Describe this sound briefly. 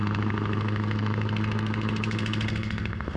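Scania R650's V8 diesel engine running under way, a steady deep note with many overtones.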